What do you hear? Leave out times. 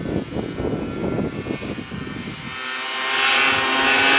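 Two-stroke snowmobile approaching and passing close by.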